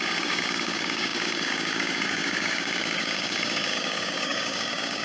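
Two two-stroke gas string trimmers, a Troy-Bilt and a Homelite, running together with a loud, steady, buzzy engine noise.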